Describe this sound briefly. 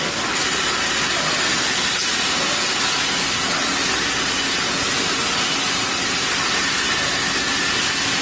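Toilet-paper roll production machinery running: conveyors carrying cut rolls and a roll packing machine give a steady mechanical din and hiss.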